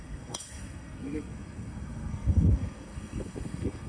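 Golf club striking a ball off the tee: one sharp crack about half a second in. A louder low, muffled rumble follows about two and a half seconds in.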